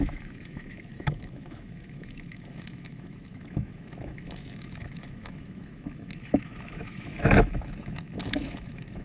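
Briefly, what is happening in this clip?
Muffled water turbulence and bubbling heard from a camera submerged in a stream.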